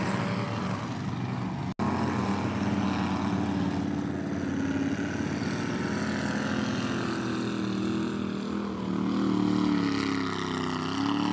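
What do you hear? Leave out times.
Mud bog truck engine revving hard, its pitch climbing and falling again and again, in quicker repeated bursts in the latter part. The sound breaks off for an instant a few times.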